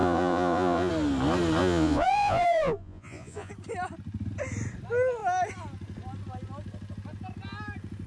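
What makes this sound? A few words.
motorcycle engine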